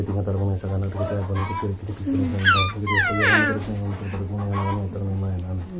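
A chicken calling in the background: a few short squawks that fall in pitch, about two and a half seconds in, over a steady low hum.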